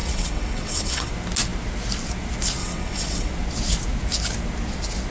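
Baseball trading cards being flipped through by hand, the card stock sliding and flicking against the stack in soft swishes, with one sharp click a little over a second in.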